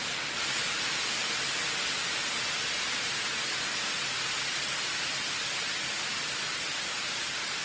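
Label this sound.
waterfall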